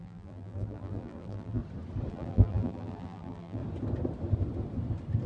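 Thunder rumbling over steady rain: the rumble swells about half a second in, gives one loud crack near the middle, then keeps rolling to the end.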